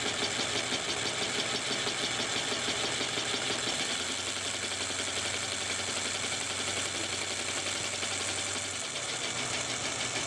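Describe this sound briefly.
Cordless jigsaw cutting through tile.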